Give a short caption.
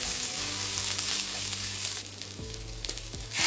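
Vegetables sizzling in hot oil in a kadai while a wooden spatula stirs them, with short scrapes and knocks against the pan.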